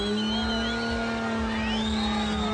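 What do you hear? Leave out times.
BMW sedans spinning donuts: tyres squeal and warble over high-revving engines.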